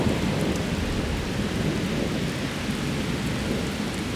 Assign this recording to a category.
Sound effects > Natural elements and explosions